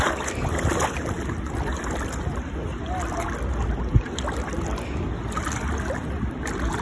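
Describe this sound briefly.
Ocean surf washing onto a beach, a steady rush of water, with wind buffeting the microphone in a low rumble.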